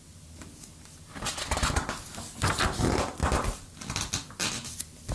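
A page of a hardcover art album being turned by hand: paper rustling and swishing, loudest about one and a half to two and a half seconds in, then a few softer rustles as the pages are smoothed flat.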